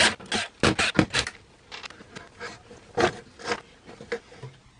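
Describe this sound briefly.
Furrion RV stereo head unit being worked out of its wooden cabinet opening.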